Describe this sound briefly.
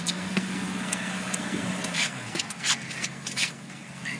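Yamaha 225 outboard motor running.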